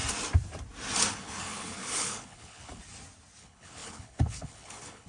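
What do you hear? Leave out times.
Rustling and handling noises as someone moves about inside a camper van.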